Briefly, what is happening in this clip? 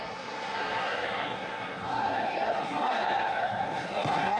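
Men shouting in long, rising and falling calls around a kickboxing ring.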